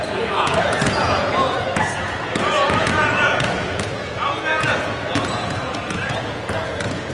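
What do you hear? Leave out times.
A basketball bouncing repeatedly on a hardwood gym floor, each bounce a short sharp smack that echoes in the large hall, with indistinct voices in the background.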